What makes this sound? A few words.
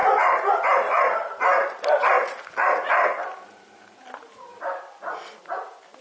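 dog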